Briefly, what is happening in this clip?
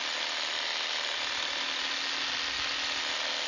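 SKIL SW1E3475CA 20V brushless cordless reciprocating saw running steadily under load, its blade sawing through a log: a continuous high motor whine over the noise of the cut, without a break.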